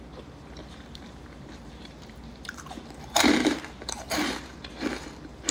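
A person chewing a mouthful of food close to the microphone, with a run of short crunching bites starting about three and a half seconds in, the first the loudest.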